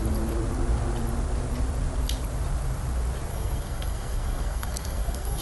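Close-miked chewing of raw salmon sashimi, with small wet mouth clicks over a steady low rumble. Just before the end there is a short wet squelch as fingers grip the slab of raw salmon.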